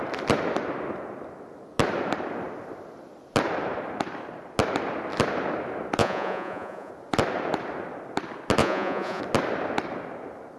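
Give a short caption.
Skysong "Strange Bird" 24-shot 200-gram fireworks cake firing shot after shot.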